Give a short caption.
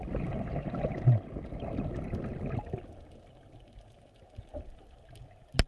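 Scuba breathing through a regulator, heard underwater: long, loud bubbling exhalations alternate with short hissing inhalations, about three slow breaths.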